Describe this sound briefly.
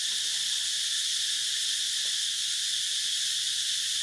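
Insect chorus: a steady high-pitched drone.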